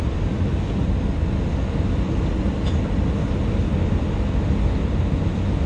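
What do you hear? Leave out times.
Airbus A320 heard from inside the cabin: steady engine and airflow noise.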